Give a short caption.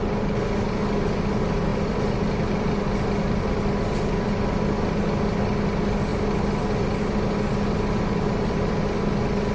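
Scania K230UB city bus's rear-mounted diesel engine idling steadily, heard from inside the passenger cabin.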